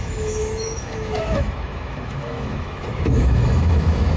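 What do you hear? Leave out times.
Mack LR garbage truck's diesel engine driving close past, rattling, with a hiss from its air brakes.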